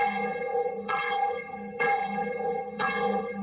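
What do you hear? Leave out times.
Single bronze church bell, cast in 1658 and tuned to G#3, swinging and ringing at close range in its wooden belfry frame.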